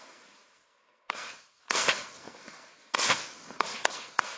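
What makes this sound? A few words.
firework cake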